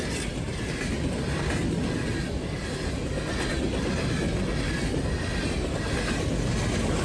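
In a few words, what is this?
freight train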